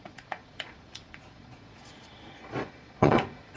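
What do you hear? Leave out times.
Small kitchen handling noises on a countertop: light scattered clicks and taps.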